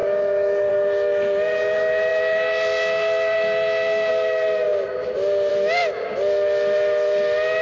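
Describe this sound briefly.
Steam locomotive's chime whistle sounding a loud, steady chord in long blasts that run almost into one another.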